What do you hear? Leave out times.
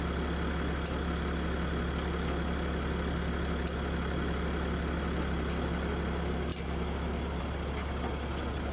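Heavy vehicle engine running steadily at idle.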